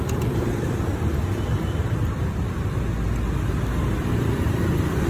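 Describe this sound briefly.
Steady road traffic noise from a busy street, a continuous low rumble of passing vehicles, with a few faint light clicks.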